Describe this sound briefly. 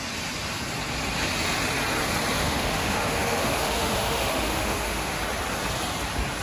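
Road traffic on wet asphalt: tyres hissing on the rain-soaked road as vehicles pass, each pass swelling and fading.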